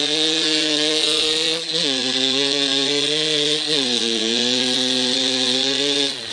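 Motorcycle engine running hard at high revs. It shifts up twice, about two and four seconds in, each shift a brief dip that settles at a slightly lower pitch, then backs off near the end.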